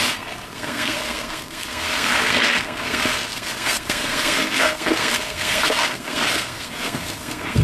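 Wet, sudsy squelching and crackling of foam as a soaked sponge is squeezed and worked in a tub of soapy water, in soft repeated strokes, the loudest about two and a half seconds in. A soft low thud comes near the end.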